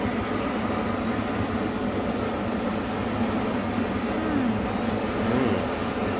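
Steady hum of street noise from traffic and machinery, even throughout, with no distinct events.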